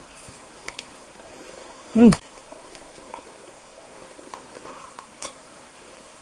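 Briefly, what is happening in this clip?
A husky nibbling and chewing a piece of cake held in a person's fingers.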